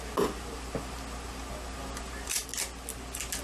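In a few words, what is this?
packaging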